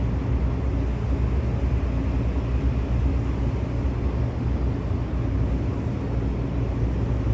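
Floatplane's engine running steadily as it taxis on the water, heard far off under a steady low rumble.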